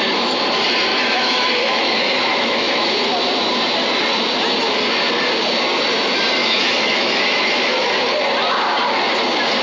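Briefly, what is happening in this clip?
Hurricane simulator's blower driving a loud, steady rush of wind through the booth, with a thin high whine on top.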